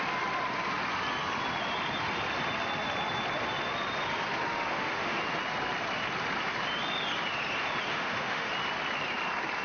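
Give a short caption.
Large theatre audience applauding, steady and loud throughout, with a few higher calls standing out above the clapping.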